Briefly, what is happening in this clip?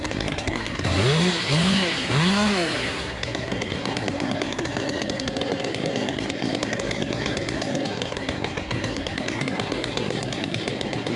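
A compact climbing chainsaw high in a tree, revving up and down in short bursts several times.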